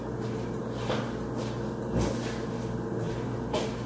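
Steady low hum with a faint click about a second in, a soft low knock a little after two seconds, and another faint click near the end: small handling noises in a kitchen.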